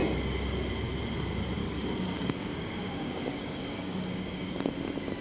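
JR Shikoku 7000 series electric train rolling slowly past as it pulls in, a steady high whine over a low rumble that dies away about two seconds in. A single clack sounds at the start.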